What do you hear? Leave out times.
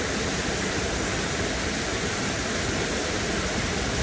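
Steady rush of flowing water from a waterfall and shallow stream.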